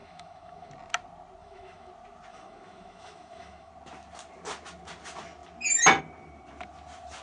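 Handling of a steel boiler's casing and door fittings: a few light clicks and knocks, then a loud metallic clank with a brief scraping squeak about five and a half seconds in, over a steady hum.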